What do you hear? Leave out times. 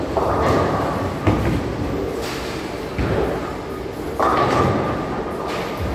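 Bowling alley lanes in play: bowling balls rolling with a steady rumble, and pins crashing several times.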